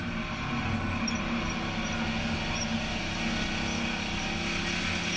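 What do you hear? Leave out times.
Race car engine running hard, heard from inside the stripped cockpit.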